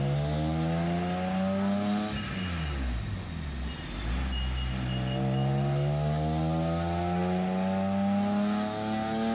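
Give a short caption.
BMW S54 inline-six in an E30 race car running on a chassis dyno.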